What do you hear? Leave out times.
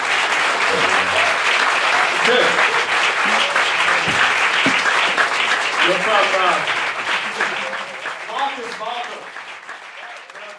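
Concert audience applauding with scattered shouts and cheers.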